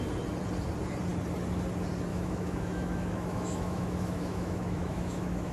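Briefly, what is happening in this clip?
Steady ambience of a large, crowded prayer hall: a constant low hum under a faint murmur of people.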